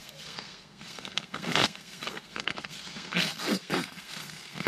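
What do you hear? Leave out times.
Irregular rustling and crinkling with sharp clicks, as camping gear is handled.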